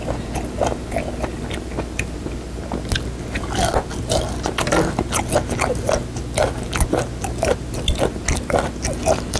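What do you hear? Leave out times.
Chewing fermented skate (hongeo), its cartilage crunching in many quick, irregular clicks.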